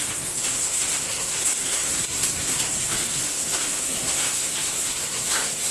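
Rain mixed with grape-sized hail falling, a steady hiss with scattered sharp ticks of hailstones striking.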